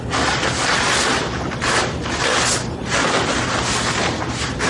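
Cotton karate gis swishing and bare feet stepping and pivoting on foam mats as two people throw a roundhouse, side and back kick moving backwards: a string of soft swishes, the strongest about two and a half seconds in, over a steady low room hum.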